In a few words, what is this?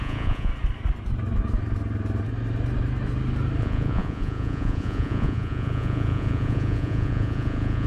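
ATV engine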